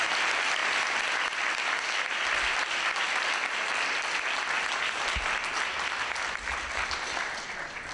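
Audience applauding with dense, sustained clapping that tapers off near the end.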